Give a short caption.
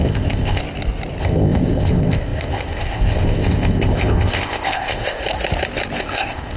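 Heavy rumbling buffeting and jostling noise on a body-worn camera while an airsoft player runs, with footfalls and rattling kit.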